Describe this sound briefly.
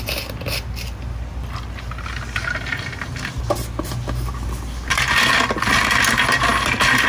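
Handling sounds: a syrup bottle and a plastic drinks tumbler.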